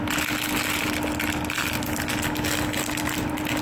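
A crinkly glittery plastic toy-ball wrapper being peeled off and crumpled by hand, in irregular crackling rustles.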